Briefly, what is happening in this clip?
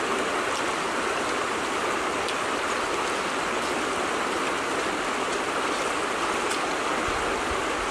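River water rushing steadily past the rocks of the bank, a constant even rush with no break.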